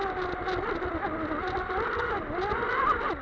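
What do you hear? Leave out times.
RC F1 tunnel-hull boat heard from on board at speed: its 5S LiPo-powered electric motor and propeller whine, the pitch rising and falling continuously, over a low rush of water and wind.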